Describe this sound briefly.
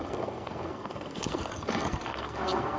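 Electric bike being ridden: a steady rush of wind and tyre noise with a few sharp knocks and rattles over bumps.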